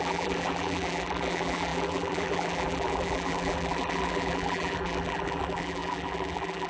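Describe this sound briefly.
Indian Railways electric suburban local train (EMU) running past on the track.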